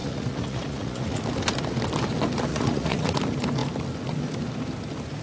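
Car driving, heard from inside the cabin: a steady low rumble of engine and road noise, with a few faint clicks.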